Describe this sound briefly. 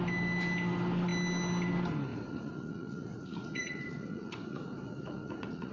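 Microwave oven.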